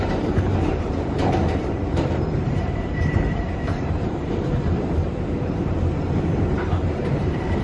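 R188 subway train running between stations: a steady rumble of wheels on rail, with a few brief clicks from rail joints.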